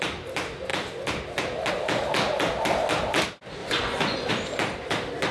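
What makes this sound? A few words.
punches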